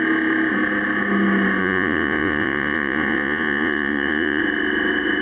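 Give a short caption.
Motorcycle engine running on the road, its note shifting up and down several times with throttle and gear changes, over a steady rush of wind.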